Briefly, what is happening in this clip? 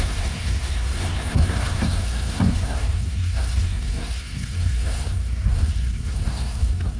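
Chopped vegetables and wine sizzling in a frying pan, stirred with a plastic spatula that now and then scrapes or taps the pan.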